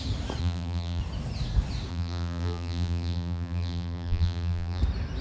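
A bird calling in a steady series of short, falling high chirps, about two to three a second, over a low rumble.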